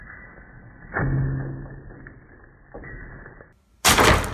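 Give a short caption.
A bag of tortilla chips on a plywood table being struck hard with a heavy object, crushing the chips inside.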